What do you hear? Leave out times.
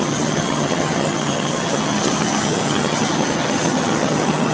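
Steady city background noise, an even rushing din with no single sound standing out.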